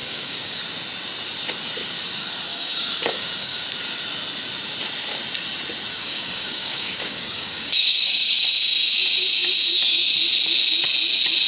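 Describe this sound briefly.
Chorus of forest insects.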